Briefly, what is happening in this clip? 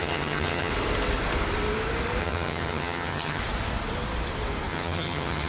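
Road traffic on a busy city street heard from a moving bicycle.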